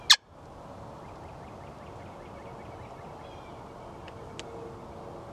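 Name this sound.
camera handling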